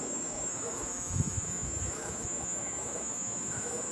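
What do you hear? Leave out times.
Cicadas singing in one steady, high-pitched drone.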